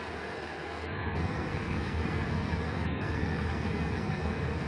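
Large trucks driving through a flooded road: a steady, low rumble of engines and water that grows a little louder about a second in.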